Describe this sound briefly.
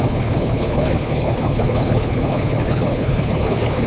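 An engine running steadily at a constant low pitch, with no change in speed.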